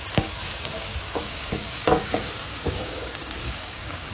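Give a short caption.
Chopped red onion and green chilies frying in hot coconut oil in a nonstick pan.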